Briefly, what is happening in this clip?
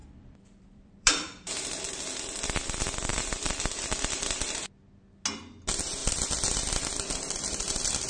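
A run of knocks and clatter of steel being handled.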